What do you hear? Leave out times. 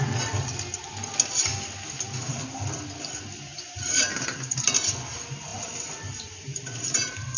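Chicken pakoras deep-frying in hot oil in a steel wok, sizzling steadily, while a steel spatula scrapes and clinks against the pan several times as fried pieces are lifted out into a steel bowl.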